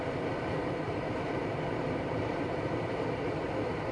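MSR XGK EX pressurised liquid-fuel stove burning at full flame with a noise damper cap fitted over the burner, heating a pot of water close to the boil: a steady, even burner rush that does not change.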